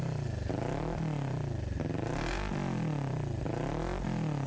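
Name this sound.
motorcycle engine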